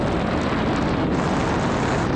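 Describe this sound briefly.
Loud airflow rushing over a camera mounted outside a small plane in flight, with no clear engine note.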